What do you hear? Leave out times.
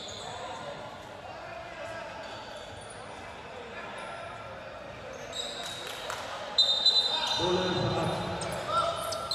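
A basketball game in an echoing gym.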